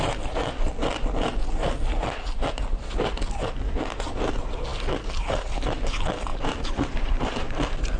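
Dense reshaped ice coated in milk powder being bitten and chewed: an irregular run of sharp crunches, several a second.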